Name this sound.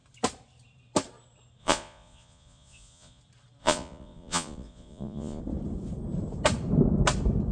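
hammer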